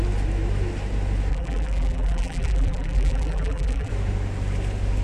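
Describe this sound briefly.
Engine of a motorized outrigger boat running steadily under way: a loud, unchanging low drone over a rushing hiss of wind and water.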